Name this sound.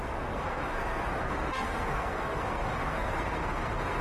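traffic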